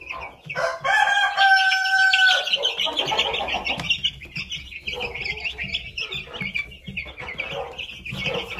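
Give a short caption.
A flock of young chickens peeping continuously in rapid high chirps.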